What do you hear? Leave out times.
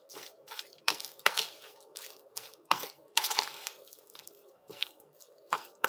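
A metal spoon stirring sliced raw beef in a wet soy-sauce and lemon marinade in a plastic bowl.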